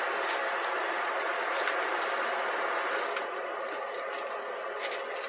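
Pastry brush dabbing a butter and maple syrup glaze onto sweet potatoes on a foil-lined baking tray: scattered soft taps over a steady hiss.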